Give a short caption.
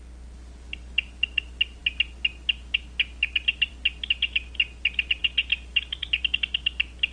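Bat echolocation calls made audible by a Batseeker 4 bat detector, heard as rapid trains of clicks.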